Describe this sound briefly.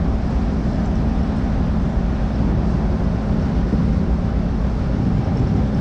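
Ship's engines and machinery droning steadily, heard on board a ferry, with a constant low hum and wind on the microphone.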